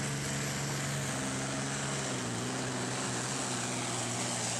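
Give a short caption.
Volvo FH16 pulling truck's diesel engine running flat out as it hauls the sled down the track.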